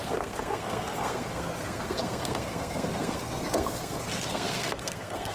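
Braised country-style pork ribs sizzling on a gas grill's hot grates, a steady crackling hiss. A few sharp clicks of metal tongs against the grate come in the second half.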